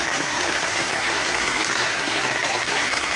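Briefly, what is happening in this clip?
Heavy rain falling steadily on an umbrella overhead and on the lake's surface.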